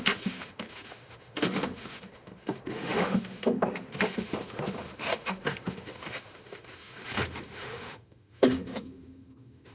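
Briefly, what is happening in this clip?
A cardboard shipping case being cut open with a utility knife, with scraping and rustling of cardboard as the flaps are pulled back and the sealed boxes are worked out.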